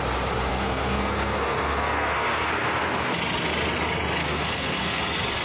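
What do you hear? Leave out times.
Heavy diesel tipper truck driving slowly through a roundabout close by.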